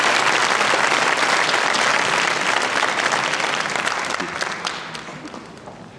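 Audience applauding, thick clapping that thins out and dies away over the last couple of seconds.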